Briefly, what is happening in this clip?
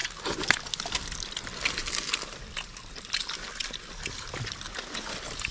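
Scattered clicks, smacks and rustles of several people eating rice and fish with their hands from plastic plates, over a steady hiss.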